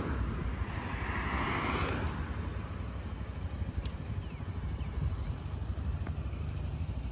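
Steady low rumble of road traffic, swelling in the first two seconds as a vehicle goes by, with a single sharp click about four seconds in.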